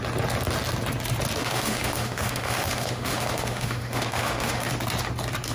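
Clear plastic bag wrapped around a dog bed crinkling and rustling as it is handled, a run of irregular crackles.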